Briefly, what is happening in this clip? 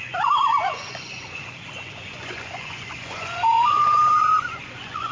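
Common loons calling.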